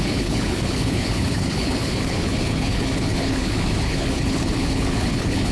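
Steady cabin noise of an Airbus A320neo airliner in flight, heard from a window seat over the wing: its Pratt & Whitney PW1100G geared turbofan engines and the airflow make an even, deep noise with a faint steady hum.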